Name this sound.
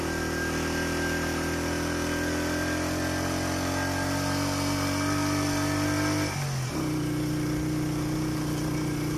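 vehicle engine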